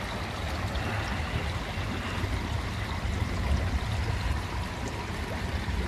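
Steady trickle and rush of running water from an outdoor swimming pool, with a low, uneven rumble underneath.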